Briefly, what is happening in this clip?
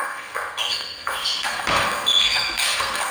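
Table tennis rally: the celluloid ball clicking off rubber bats and the table in quick succession.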